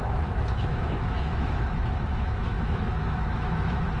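Wind buffeting the microphone of a GoPro action camera carried on a moving bicycle: a steady, low, fluttering rush of air noise with road noise under it.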